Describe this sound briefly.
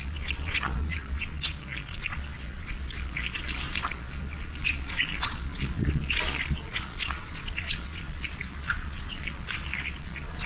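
A cat's mouth noises close to the microphone: a long run of small, irregular wet clicks.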